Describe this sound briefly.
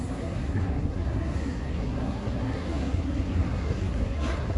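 BNSF double-stack intermodal freight train passing close by: a loud, steady rumble and rattle of the container-laden well cars' wheels on the rails.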